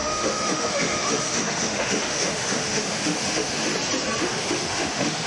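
Narrow-gauge Denver & Rio Grande Western C-19 2-8-0 steam locomotive No. 340 and its train rolling past at low speed, with a steady hiss and a running clatter of wheels on the rails.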